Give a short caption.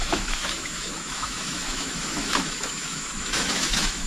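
Scattered knocks and clicks of gear and movement in a canoe on the water, over a steady high-pitched drone of night insects.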